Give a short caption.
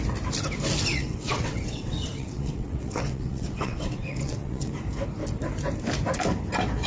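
Australian shepherd moving about on stone patio pavers, with scattered light clicks and scuffs from its steps.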